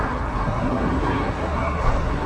Köln, Richard-Wagner-Str. - living situation
backyard, slightly strange living situation, inbetween designed appartments and social housing
Köln, Deutschland